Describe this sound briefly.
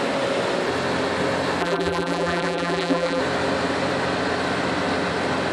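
Diesel power packs of a self-propelled modular transporter (SPMT) running steadily, carrying a 180-tonne load, with a hum and a faint high whine.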